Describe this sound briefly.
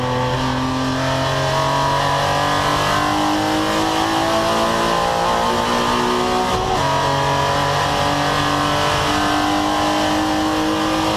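Engine of a 2-litre BMW race car heard from inside the cockpit at racing speed, its revs climbing and stepping down as it changes gear.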